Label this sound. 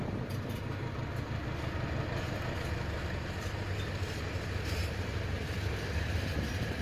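diesel locomotive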